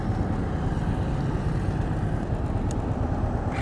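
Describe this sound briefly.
A 220 cc motorcycle engine idling steadily, with street traffic noise around it.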